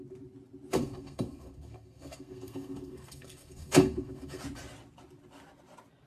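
Cardboard shipping box being opened by hand: the flaps rustle and scrape, with a sharp snap about half a second in and another about three and a half seconds in as the flaps are pulled open. A faint steady hum runs underneath, and the sound cuts to dead silence near the end.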